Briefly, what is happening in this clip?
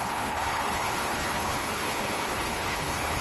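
Homemade band sawmill running and sawing lengthwise through a thick slab of red hardwood: a steady machine noise with small swells in level as the blade works through the wood.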